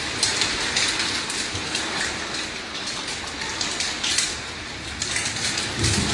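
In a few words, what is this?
rain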